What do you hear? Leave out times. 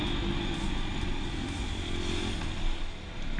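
Dirt bike engine running on the move over a gravel track, its pitch rising and falling with the throttle, over wind and tyre noise.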